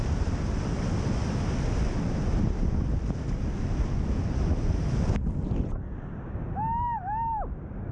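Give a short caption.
Whitewater rushing around a kayak as it runs a big high-water rapid, with wind buffeting the bow-mounted microphone.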